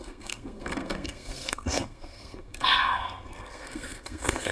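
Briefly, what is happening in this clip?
Mouth sounds of people biting into and chewing raw lemon slices: scattered sharp wet clicks and crunches.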